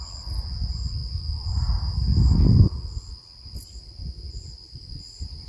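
Steady high-pitched insect chirring, with a low rumbling noise in the first half that swells just before two and a half seconds in and then falls away.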